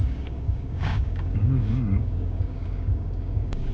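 Steady low rumble heard inside a car cabin, with a brief murmured voice partway through and a single sharp click near the end.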